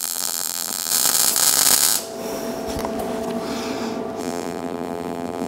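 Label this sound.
welder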